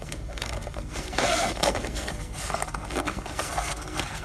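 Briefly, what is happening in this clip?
Zipper on a padded fabric pouch being pulled open round its edge in several short runs, with the fabric rustling as the pouch is turned in the hands between pulls.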